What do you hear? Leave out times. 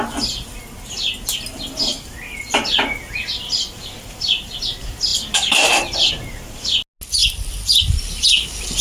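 Small birds chirping repeatedly, with a few scattered clicks and knocks.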